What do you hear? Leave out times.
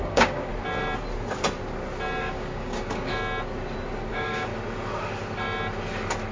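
Solaris Urbino 8.9LE city bus driving, heard from inside: steady engine and road noise with scattered knocks and rattles.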